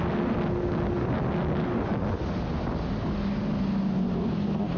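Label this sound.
jet ski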